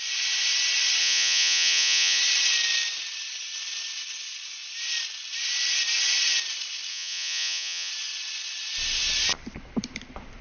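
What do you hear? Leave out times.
Portable band saw in a bench stand cutting through steel: a steady hissing rasp with a thin high whine.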